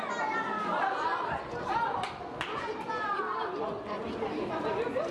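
Several people chattering at once, voices overlapping with no single speaker standing out. Two sharp clicks come about two and a half seconds in.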